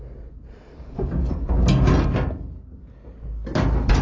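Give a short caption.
Several groups of bangs, knocks and thuds from furniture and junk being handled and set down.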